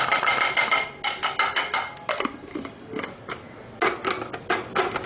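A spatula scraping and tapping ground spice mix out of a glass grinder jar into a glass bowl: quick runs of knocks and scrapes in several bursts, densest at the start.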